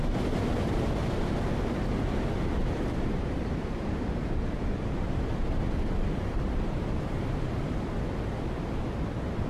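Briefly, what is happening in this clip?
Wind blowing in a long gust.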